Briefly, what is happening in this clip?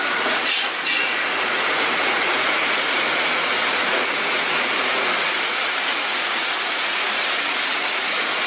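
Sawmill machinery running: a loud, steady hissing din with a faint high whine, broken by scattered sharp knocks and clatters.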